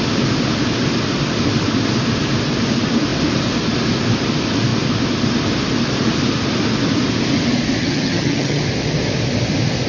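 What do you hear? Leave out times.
Shallow stream water running over gravel and stones, a steady rushing.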